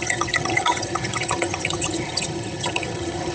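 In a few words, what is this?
pouring liquid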